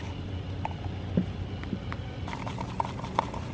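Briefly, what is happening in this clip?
Scattered light clicks and knocks of hand-mixing epoxy: dispenser pumps pressed and a mixing stick tapping and scraping in a plastic cup.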